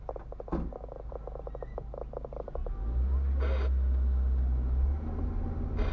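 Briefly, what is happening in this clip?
Car cabin noise picked up by a dashcam as the car moves slowly over a rough dirt road.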